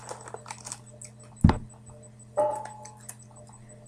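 Scattered light clicks and taps of handling close to a computer's microphone, with one heavy thump about one and a half seconds in and a brief pitched sound soon after.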